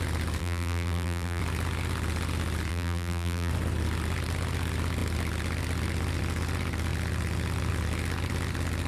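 Top Doorslammer drag racing car engines idling steadily, getting louder just before the end.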